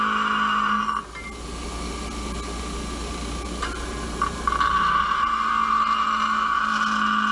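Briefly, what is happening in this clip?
Bench grinder wheel grinding a small hand-held metal piece, with a steady grinding hiss over the motor's hum.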